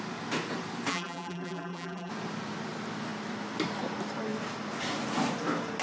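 Steady hum of a fan or ventilation unit, with a few scattered light clicks and knocks.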